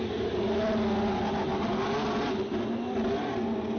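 Haas Formula 1 car's Ferrari 1.6-litre turbocharged V6 hybrid engine running loud at low revs, its pitch wavering slightly as the car leaves the garage.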